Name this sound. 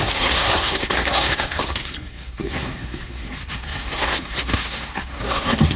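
paper wrapper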